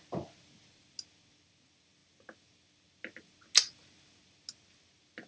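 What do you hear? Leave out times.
Computer mouse clicking: scattered single clicks with a few soft knocks in between.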